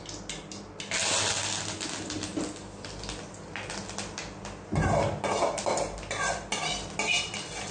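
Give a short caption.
A steel spoon scraping and clinking inside a steel tempering pan as the tempering is tipped out onto chutney.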